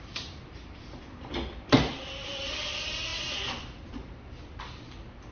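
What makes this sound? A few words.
cordless drill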